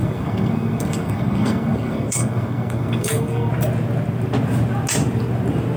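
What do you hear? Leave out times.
A person chewing and sucking on a citrus slice.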